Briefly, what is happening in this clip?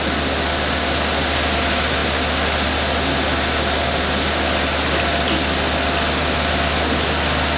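VMC220L CNC vertical machining center milling a bore in a cast metal part with an end mill under flood coolant: a steady running hum of spindle and cut with a few faint ticks.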